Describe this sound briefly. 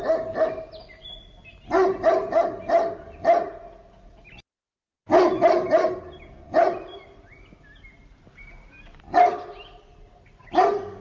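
A big dog barking in short runs of two to four barks.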